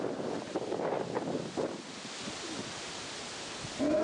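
Wind rushing over the microphone, a steady even noise, with a few faint scattered sounds in the first half that give way to a smoother hiss.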